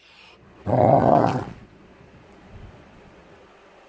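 A Rottweiler gives one loud, rough play growl lasting under a second, about a second in, while mouthing a Nerf sword.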